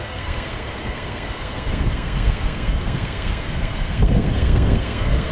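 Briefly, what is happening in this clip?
Airbus A320neo's Pratt & Whitney PW1127G geared turbofan engines spooling up for take-off.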